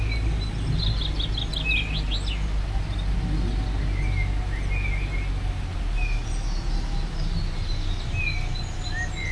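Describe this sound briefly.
Wild birds singing in woodland.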